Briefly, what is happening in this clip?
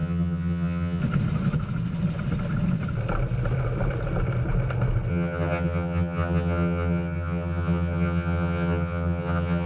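A small steam locomotive running, heard close to its wheels and running gear: a loud, steady rumble of wheels on rail mixed with wind noise.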